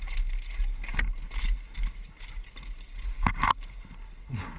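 Downhill mountain bike rattling over a rough dirt trail, heard from a camera mounted on the rider, with a steady low rumble of wind and tyres. There is a sharp knock about a second in and two more in quick succession about three and a half seconds in.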